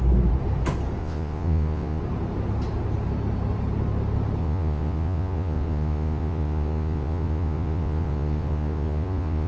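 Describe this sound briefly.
Lower-deck cabin sound of an Alexander Dennis Enviro500 double-decker bus driving in town traffic: a steady low engine and road drone with a few sharp knocks and rattles.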